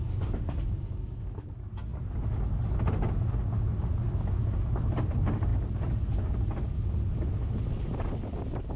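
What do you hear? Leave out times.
Wind buffeting the microphone outdoors, a steady low rumble, with scattered small clicks and crackles over it.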